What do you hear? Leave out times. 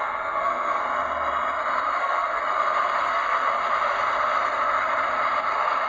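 Steady, even roar of a Boeing 777's jet engines as the airliner rolls down the runway after touchdown, its spoilers raised.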